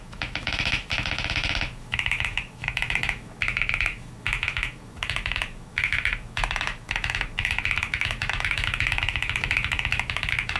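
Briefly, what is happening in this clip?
Typing on a mechanical keyboard fitted with Aflion Fog light tactile switches (63 g actuation, slight bump), with a fairly deep sound.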